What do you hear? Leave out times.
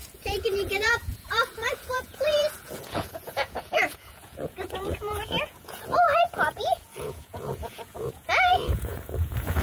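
Kunekune pigs grunting on and off, with a young girl's high voice chattering between them.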